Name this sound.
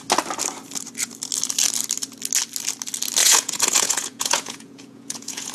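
foil wrapper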